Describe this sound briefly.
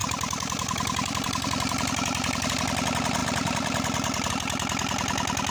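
Old Petter ('Peter') diesel engine running steadily with a rapid, even chugging beat, freshly started.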